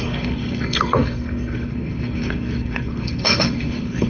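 Metal spoon clinking against ceramic dishes while scooping food: a sharp clink right at the start, two quick ones about a second in, and two more about three and a half seconds in.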